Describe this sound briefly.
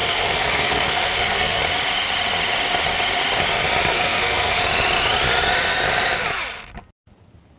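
Parrot Jumping Sumo minidrone's electric wheel motors whining as it drives, the pitch rising and falling with its speed.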